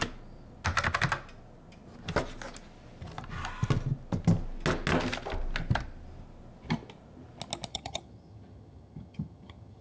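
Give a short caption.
Typing on a Logitech MX Mechanical low-profile mechanical keyboard: fast runs of sharp, clacky keystrokes broken by short pauses.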